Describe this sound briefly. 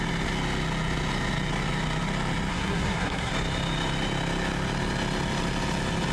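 Snorkeled ATV engine running steadily at cruising speed while the quad wades up a muddy creek. The pitch holds nearly constant.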